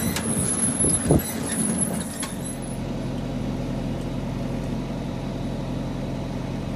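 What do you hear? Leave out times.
Fendt 311 Vario tractor engine running at a steady, held engine speed while it pulls a potato harvester, together with the harvester's machinery.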